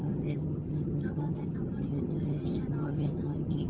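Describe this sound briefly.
Steady low rumble of an E657-series electric train running at speed, heard inside the passenger car.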